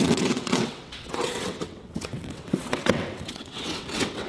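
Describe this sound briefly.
Cardboard shipping box being opened by hand: cardboard flaps scraping and brown packing paper crinkling as it is pulled out.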